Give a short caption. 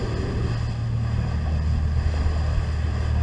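Boat engine running with a steady low drone, under the hiss of water and wind as the boat moves through the sea.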